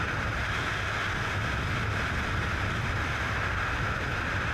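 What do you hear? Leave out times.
Loud, steady rush of freefall wind buffeting the camera microphone during a tandem skydive.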